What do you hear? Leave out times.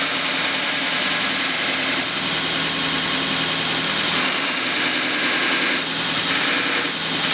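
2x72 belt grinder with a 3-phase AC motor on a VFD, grinding a piece of leaf-spring steel in a spark test: a steady hiss of the abrasive belt on the steel over a low, even hum.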